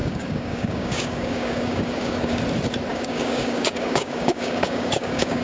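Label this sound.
air conditioner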